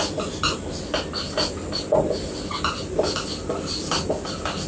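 Marker pen writing on a whiteboard: faint scratching in a string of short strokes.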